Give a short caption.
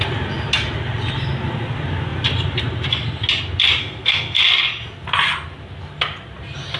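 Hard plastic marble run pieces clicking and knocking as they are handled and pressed together.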